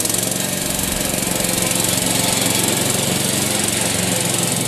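Ride-on lawn mower's engine running steadily, a little louder over the first couple of seconds as the mower drives past close by.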